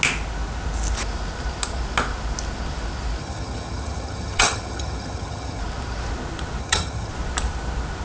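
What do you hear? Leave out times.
Small sharp metallic clicks of steel tools and parts on a Rolex calibre 3135 watch movement as its keyless works and winding stem are fitted, a few single clicks spread apart.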